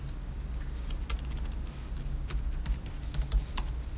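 Light, irregular clicks and taps, like typing or fingers on a hard surface, over a steady low hum.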